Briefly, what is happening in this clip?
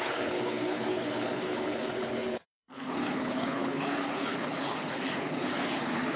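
A pack of NASCAR stock cars racing past at speed, their V8 engines running loud and continuous, with several engine pitches overlapping and shifting.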